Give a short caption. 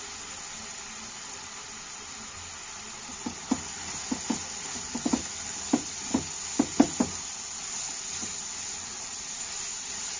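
Grated cauliflower sizzling in oil in a kadhai, a steady hiss, as it is lightly fried so its moisture cooks off.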